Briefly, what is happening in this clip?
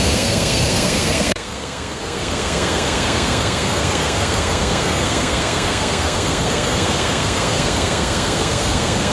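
Floodwater from an overflowing reservoir pouring down a dam's concrete spillway in a loud, steady rush of white water.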